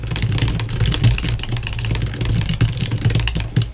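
Typing on a computer keyboard: a quick, uneven run of key clicks as a sentence is typed.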